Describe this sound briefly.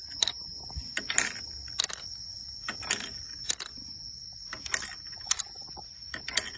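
Sharp, light clicks of carved bamboo pieces knocking together.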